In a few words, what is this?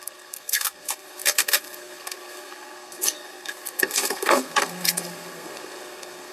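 knife handling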